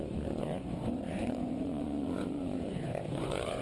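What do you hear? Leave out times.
Yamaha YZ250F single-cylinder four-stroke dirt bike engine ridden hard, its pitch rising and falling over and over as the throttle is opened and shut and the gears change.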